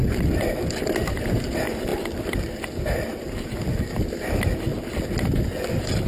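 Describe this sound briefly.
Mountain bike riding a rough dirt trail, heard through a rider-worn sunglasses camera: wind buffets the microphone as an uneven low rumble, with scattered knocks and rattles from the bike over the ground.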